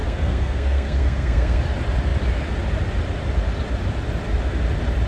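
Steady low rumble of outdoor background noise, strongest in the deep bass and wavering in level: wind on the microphone mixed with road traffic.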